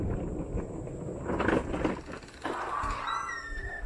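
An upright vacuum cleaner, switched off, wheeled over pavement, with rustling and knocking handling noise, and a brief high squeak near the end.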